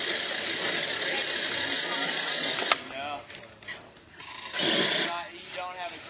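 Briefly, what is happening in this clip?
Radio-controlled Axial SCX10 rock crawler's electric motor and geared drivetrain grinding in bursts as it crawls over rocks.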